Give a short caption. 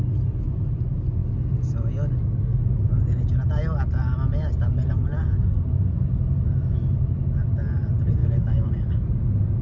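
Steady low road and engine rumble inside a moving car's cabin, with people talking over it.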